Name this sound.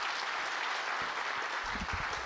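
applause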